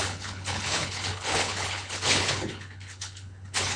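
Clear plastic packaging bag rustling and crinkling as it is handled, in a few soft swells that die down about three seconds in, over a steady low hum.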